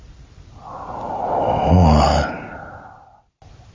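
A man's long breathy sigh that swells over about a second, is briefly voiced at its loudest about two seconds in, then fades away. A moment of dead silence cuts in near the end before faint room tone returns.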